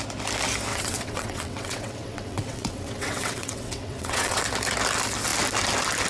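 Thin clear plastic packaging bag crinkling and rustling as a rolled diamond-painting canvas is slid out of it and handled, with scattered clicks at first and a denser, louder crackle from about four seconds in. A low steady hum runs underneath.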